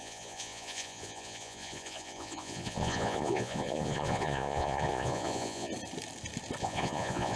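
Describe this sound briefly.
Scuba breathing heard underwater.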